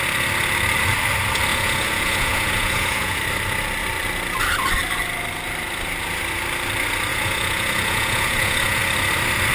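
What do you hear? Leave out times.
Go-kart engine running on track, its pitch rising and falling as the kart accelerates and slows through corners.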